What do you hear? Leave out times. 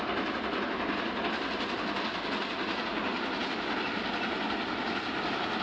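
Two GWR Castle class steam locomotives, double-heading a train, draw nearer and grow steadily louder.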